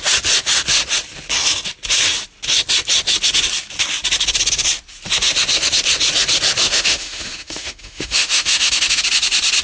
sandpapering wooden surface
scraping, work, wood, sandpaper, woodwork